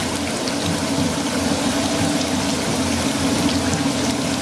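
Tortilla triangles deep-frying in hot oil in a pan: a steady, dense sizzle with fine crackles.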